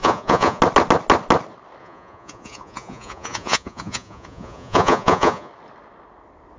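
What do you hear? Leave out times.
Two 9mm semi-automatic pistols, a Smith & Wesson M&P9 and a Glock 19, fired by two shooters at once in a speed-and-precision drill.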